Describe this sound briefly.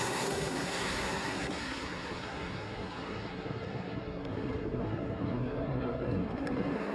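A regional jet with two rear-mounted engines passing low overhead on landing approach.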